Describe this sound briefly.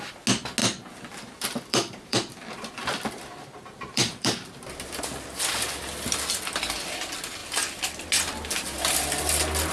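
Split bamboo strips of a twill-woven winnowing basket being worked by hand.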